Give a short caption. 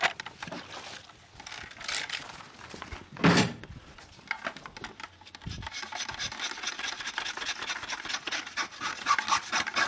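Knife and hands working the hide off a cow carcass: irregular scraping and rubbing.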